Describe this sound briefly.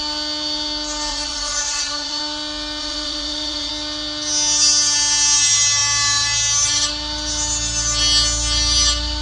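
Small cordless angle grinder running with a steady whine.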